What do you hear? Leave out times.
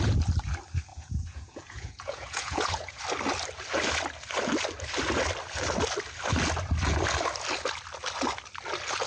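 Footsteps wading through shallow water, splashing and sloshing with each step, with a few heavier low rumbles along the way.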